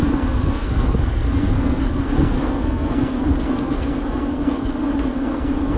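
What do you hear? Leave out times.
Bicycle riding over paving: wind buffeting the handlebar-mounted microphone, with a steady hum from the tyres rolling on the pavement.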